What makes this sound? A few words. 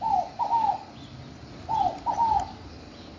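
dove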